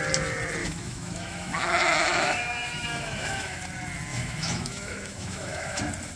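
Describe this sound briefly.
Sheep bleating repeatedly, with about six bouts of long, wavering calls, some overlapping, over a steady low hum.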